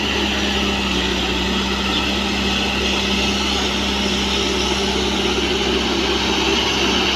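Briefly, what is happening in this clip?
Diesel engines of a John Deere 595D wheeled excavator and a Nissan dump truck running steadily while the excavator swings loads of dirt into the truck bed.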